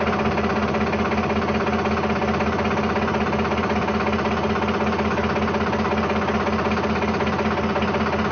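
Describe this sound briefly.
Sonalika DI 47 RX tractor's diesel engine idling steadily just after a start, a constant loud drone at unchanging speed.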